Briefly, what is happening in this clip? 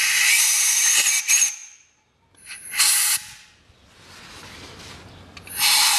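Compressed-air blow gun fired in five short blasts of hiss.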